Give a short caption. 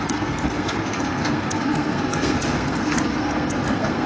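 Steady rumbling noise with many light, quick clicks scattered through it.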